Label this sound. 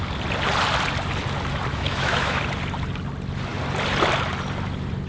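lapping water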